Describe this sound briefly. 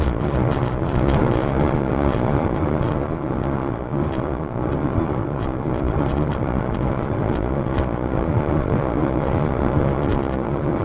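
Steady road and driving noise of a moving car heard from inside the cabin, with many faint clicks running through it.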